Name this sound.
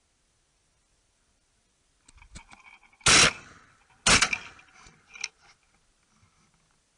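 shotgun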